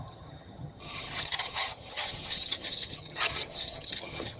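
A cloth rubbing and wiping the inside of a streetlight's dimpled metal reflector bowl: scratchy rustling strokes that start about a second in.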